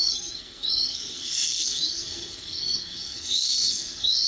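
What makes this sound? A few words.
nestling bird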